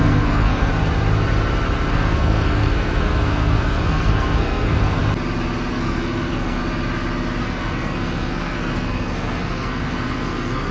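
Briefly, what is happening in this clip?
Sailboat's engine running steadily while the boat motors along, a continuous low drone.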